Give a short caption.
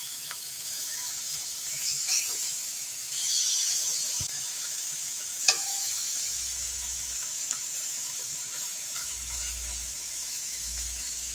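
Smoked ham steaks sizzling in butter in a cast iron frying pan as they are turned with a fork.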